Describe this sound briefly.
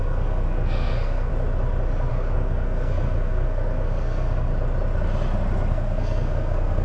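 Semi-truck diesel engine idling steadily, heard from inside the cab.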